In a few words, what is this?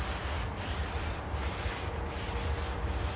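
rubbing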